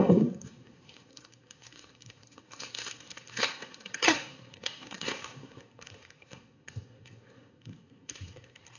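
Foil wrapper of a Panini Certified trading-card pack being torn and crinkled open by hand, in irregular bursts; the packs are difficult to open. A brief louder thump comes right at the start.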